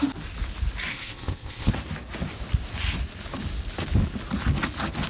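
Hose water spraying on the motorcycle, cutting off abruptly less than half a second in. Then a microfibre cloth rubs and wipes over the wet painted fuel tank in soft, repeated swishes.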